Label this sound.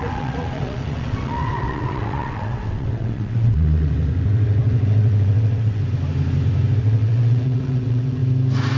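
car engine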